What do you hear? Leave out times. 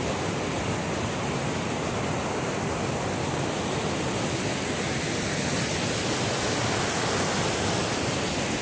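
Tahquamenon Lower Falls pouring over its rock ledge: a steady, even rush of falling water.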